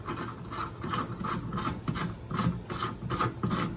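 A Merlin engine spark plug being screwed by hand into the threaded adapter of a spark plug tester: repeated rasping of metal threads and rubber glove, about three twists a second.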